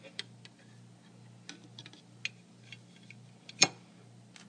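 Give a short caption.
Scattered light clicks and taps as titanium-handled folding knives are handled.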